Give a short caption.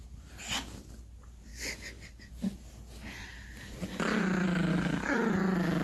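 Yorkshire terrier puppy play-growling over a plush toy.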